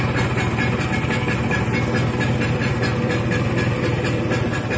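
Vespa Super's two-stroke single-cylinder engine idling steadily on the stand, with a fast, even beat.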